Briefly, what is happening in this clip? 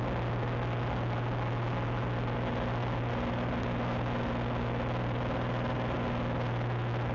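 A Cessna's single piston engine and propeller running steadily at takeoff and climb power, heard as a loud, constant drone inside the cockpit.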